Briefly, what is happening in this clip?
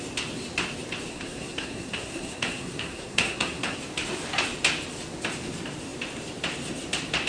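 Chalk writing on a blackboard: a quick, irregular run of sharp taps and short scratches as the letters are formed, over a faint steady room hum.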